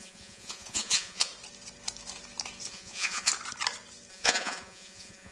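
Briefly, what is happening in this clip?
Gloved hands handling small cardboard nail-polish boxes and a glass nail-polish bottle: a string of sharp clicks, taps and short scrapes.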